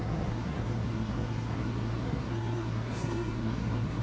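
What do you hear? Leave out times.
Steady mechanical rumble and hiss from a glassblowing studio's gas-fired glory-hole furnaces and overhead exhaust hoods.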